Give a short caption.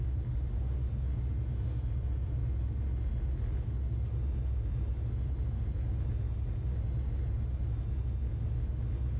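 Steady low rumble inside an electric train's driver's cab running at speed.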